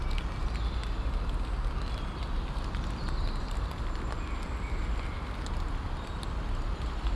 Stadtparkweg, Kiel, Deutschland - Light rain in the forest
Light rain falling on the leaves in the forest, singing birds, plane noise at the beginning, omnipresent traffic noise floor, cars crossing the expansion gaps of the two bridges about 1.5 km left and right to this position. Very low frequent rumble caused by a ship passing on the Kiel-Canal. Binaural recording with Tascam DR-100 MK III, Soundman OKM II Klassik microphone.